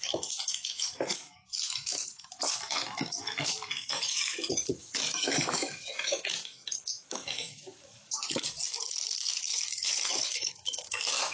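Cardboard-and-plastic blister packaging of Pokémon booster packs being torn open, and a foil booster pack wrapper handled, crinkling and crackling in irregular bursts of rustling.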